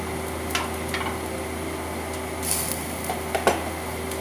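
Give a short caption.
Kitchen handling sounds.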